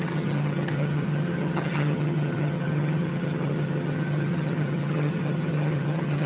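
Steady low electrical hum with a few faint, soft handling sounds as hands press stuffing into a lamb spleen.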